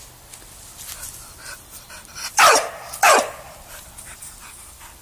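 A young Entlebucher Mountain Dog barks twice, two short barks about two-thirds of a second apart, each dropping in pitch.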